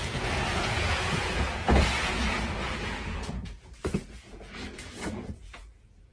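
A storage box being opened and its contents handled: a long rustling scrape for about three seconds with a knock about one and a half seconds in, then scattered small rustles and clicks.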